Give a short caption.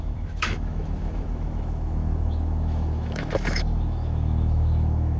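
Long-handled bolt cutters cutting a padlock on a wooden shed door.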